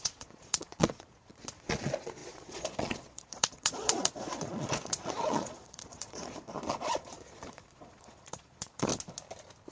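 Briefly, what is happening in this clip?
Camping gear being handled: rustling and crinkling with many scattered clicks and knocks, in uneven bursts.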